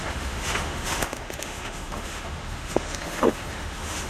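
Swollen brook rushing steadily over its bed, high enough to flood a footbridge, with a few footsteps on the grassy bank.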